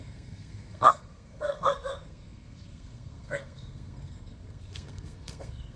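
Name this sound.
rooster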